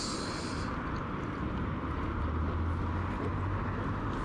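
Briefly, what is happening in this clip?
Steady outdoor noise.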